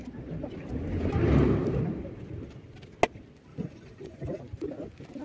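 Fingers peeling an orange by hand, the peel tearing and clicking softly, while a bird coos in the background. A short rush of noise swells and fades about a second in, and a single sharp click comes a little after three seconds.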